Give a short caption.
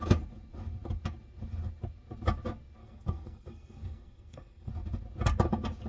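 A faucet supply hose's nut being threaded by hand onto the faucet's brass shank: scattered small clicks, taps and scrapes of the fittings.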